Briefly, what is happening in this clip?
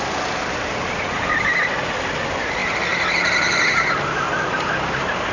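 Several Sodi RT8 rental karts running on the track, their engines rising and falling in pitch as they pass, accelerate out of corners and brake, over a steady wash of engine noise.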